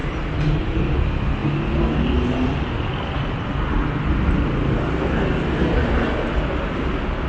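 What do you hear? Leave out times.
City traffic noise: a steady low rumble of road traffic with vehicles passing now and then.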